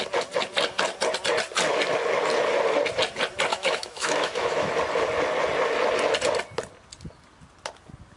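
Handheld immersion blender running in a tall beaker of thick avocado puree: a steady motor hum with a rapid run of clicks and knocks from the blending. The motor stops about six seconds in, and one more click follows near the end.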